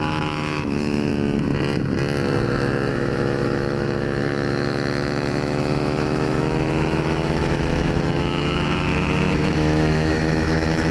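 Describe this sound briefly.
Big-bore Yamaha Mio 4V 230 cc scooter engine running hard at track speed, heard from on board. Its pitch holds fairly steady.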